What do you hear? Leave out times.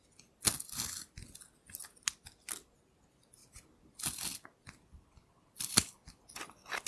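Wooden pencil being turned in a small metal handheld pencil sharpener.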